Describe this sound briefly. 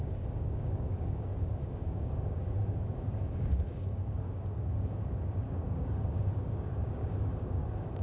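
A car cruising at freeway speed: a steady low rumble of road and tyre noise with engine drone, with a couple of brief faint knocks.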